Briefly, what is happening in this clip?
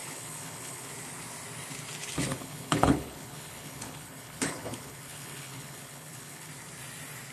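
Cassava pieces deep-frying in hot oil in an aluminium pot. A low hiss with a few short knocks comes first.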